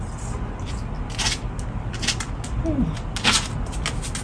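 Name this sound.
dog chewing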